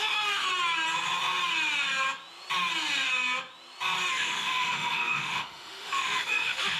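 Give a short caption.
Die grinder with a carbide rotary burr cutting 3/16-inch mild steel plate.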